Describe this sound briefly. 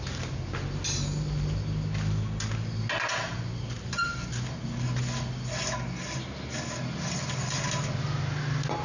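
Hand tools and loose metal parts clinking and knocking against a Honda GX160 engine as its valve cover is pried off: scattered sharp metallic taps and clanks, a few louder knocks among them.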